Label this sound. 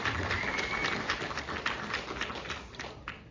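applause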